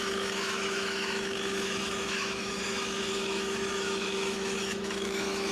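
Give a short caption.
Angle grinder grinding down the 6010 root bead on a steel pipe joint before the hot pass: a steady motor whine under harsh grinding noise.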